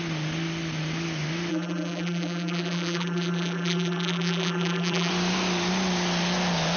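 Competition pulling tractor's engine running flat out at steady, high revs while dragging a weight-transfer sled, its pitch held nearly constant, over the noise of rear tyres spinning and throwing dirt.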